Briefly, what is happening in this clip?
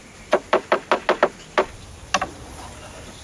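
Kitchen knife cutting green peppers on a wooden cutting board. First come scattered single cuts.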